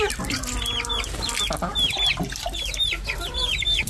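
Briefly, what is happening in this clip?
Chickens clucking and squawking in quick short calls as they squabble over food scraps, with scattered knocks.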